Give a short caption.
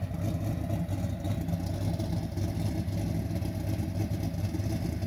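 Camaro drag racing car's engine idling steadily, a continuous low engine note with no pause.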